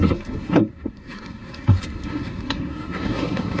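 Two short, sharp knocks about a second apart, over a faint low rumble.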